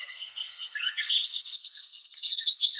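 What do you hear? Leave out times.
Songbirds chirping and singing in a busy, high chorus of short calls and trills.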